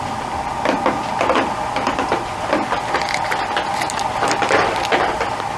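Loose links of motorcycle roller chain clicking and rattling as they are handled and fitted, a string of irregular small metallic clicks.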